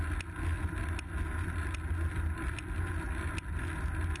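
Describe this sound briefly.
Steady low rumble of a road bicycle riding along, picked up by a seat-post-mounted GoPro Hero 2: wind on the camera and road vibration coming up through the frame, with frequent small ticks and knocks from the road surface.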